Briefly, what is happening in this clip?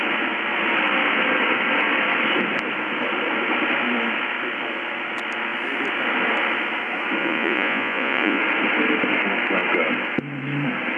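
Shortwave AM reception of Africa No.1 on 9580 kHz through a Lowe HF-235 receiver.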